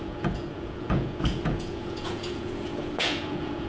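A VW T3's loose rear wheel is rocked on the lift, giving a series of clunks and knocks with one louder knock near the end. The hub is loose because its central axle nut has worked loose. A steady hum sets in about halfway through.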